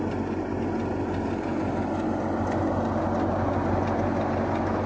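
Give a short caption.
Tractor-driven grain thresher running: a steady, loud machine noise over the tractor engine's low hum.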